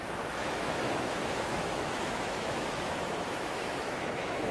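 Ocean surf breaking and washing up a sandy beach: a steady rushing wash that swells a little about half a second in.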